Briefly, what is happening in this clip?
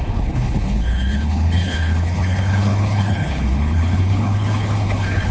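A heavy engine running steadily.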